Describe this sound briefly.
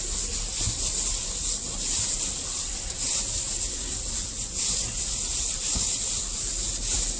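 A hand in a plastic glove kneading soft dough in a stainless steel bowl: repeated squishing and rustling strokes of the glove and dough against the bowl.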